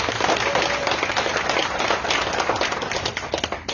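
A small congregation applauding: a dense patter of hand claps that thins out and stops near the end.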